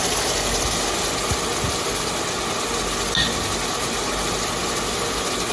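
A pot of curry simmering with a steady hiss, and a single sharp clink about three seconds in.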